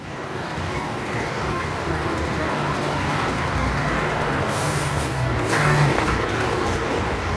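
Heavy truck engine running steadily, with two short bursts of air-brake hiss about four and a half and five and a half seconds in.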